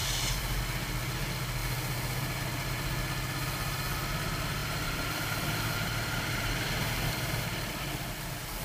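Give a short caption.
Motorcycle engine running at low speed while riding, a steady low hum with a faint whine that rises and falls.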